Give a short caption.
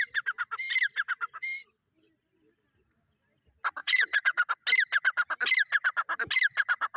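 Grey francolin calling.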